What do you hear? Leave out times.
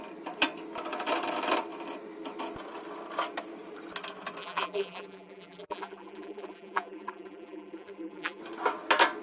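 Cordless drill running in several short bursts against the thin galvanized sheet metal of a can stove, with clicks of metal parts being handled between the bursts. A steady low hum sits underneath.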